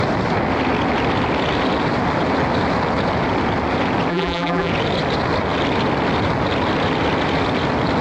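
Steady road noise of a car driving on an asphalt road: an even rush of tyre and wind noise that holds level throughout.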